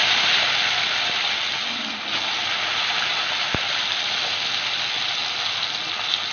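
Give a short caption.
Slices of kakrol (spiny gourd) sizzling in hot oil in a kadai, a dense steady frying hiss.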